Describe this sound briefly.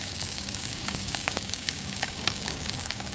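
Seer fish steak shallow-frying in hot oil in a pan: steady sizzling with scattered crackles and pops.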